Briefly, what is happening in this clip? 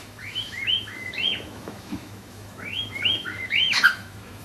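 Cockatiel chirping in short bursts of three or four quick, high notes.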